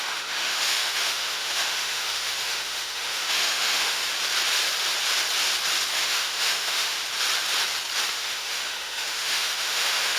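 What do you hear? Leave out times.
Dry leaf litter rustling and crunching continuously as it is handled.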